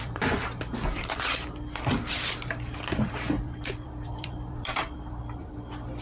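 Packaging rustling and crinkling in short bursts, with a few sharp clicks, the loudest two in the second half, over a faint steady hum.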